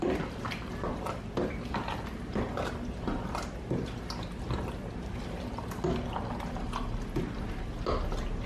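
Black slotted spoon stirring okra stew in a stainless steel pot: irregular knocks and scrapes of the spoon against the pot's sides, with wet sloshing of the okra and broth.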